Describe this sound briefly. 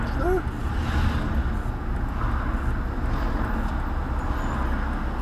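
Steady low engine and tyre rumble of a car driving, heard from inside the cabin.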